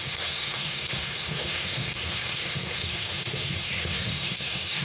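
Gas stove burner flame hissing steadily under whole eggplants roasting directly on it, with small scattered crackles from the charring skins. A sudden loud clatter comes near the end.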